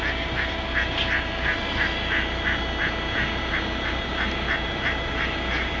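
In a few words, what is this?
duck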